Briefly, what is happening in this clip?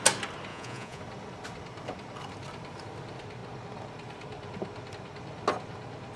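Canon imagePROGRAF Pro-1000 photo printer running as it feeds and prints a card: a steady low whir.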